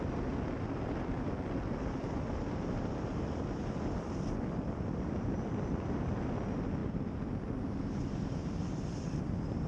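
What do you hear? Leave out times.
Gas-turbine-powered river racing jet boat running at speed, heard from inside the cockpit: a loud, steady rush of turbine, jet and water, with a faint high whine drifting slowly up and down in pitch.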